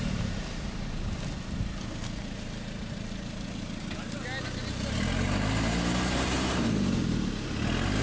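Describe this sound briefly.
4x4 engines under load in a mud tow recovery: an engine revving up and down several times.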